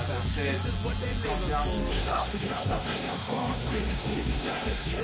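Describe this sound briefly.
Steady low electric buzzing hum.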